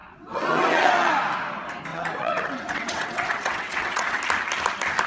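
Theatre audience laughing and calling out, then breaking into applause about two seconds in, with many hands clapping over the voices; the sound cuts off suddenly near the end.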